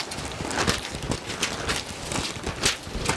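Thin Bible pages being leafed through to find a passage: a run of faint, irregular paper rustles and flicks.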